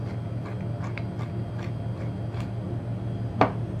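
Wooden pepper mill being twisted to grind fresh pepper, giving a few faint crunching clicks, then a single louder knock near the end as the mill is set down on the counter. A steady low hum runs underneath.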